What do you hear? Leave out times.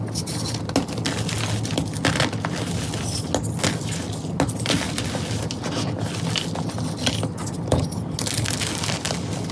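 Dyed chalk blocks being crushed and crumbled by hand: a dense run of crisp crunches and crackles as the blocks break apart, with powder rustling between the fingers.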